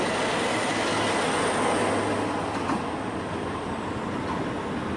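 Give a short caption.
KiHa 261 series diesel express train running past on the adjacent track, its diesel engines working and wheels rolling on the rails in a steady din.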